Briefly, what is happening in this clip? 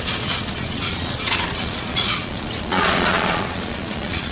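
Scallops sizzling in a pan of rendered guanciale fat, with metal tongs clicking against the pan and a wire cooling rack as the seared scallops are lifted out.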